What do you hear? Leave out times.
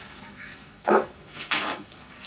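Wooden sand-casting flask being handled and fitted together on a board: scattered wooden knocks and clicks with small metal clinks from the flask's removable pins.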